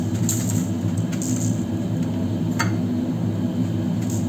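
Sugar sprinkled from a metal spoon onto a sheet of puff pastry, its granules landing in a few soft, short hissing patters. A single sharp clink of the spoon, likely against the glass sugar bowl, comes about three seconds in. A steady low hum runs underneath.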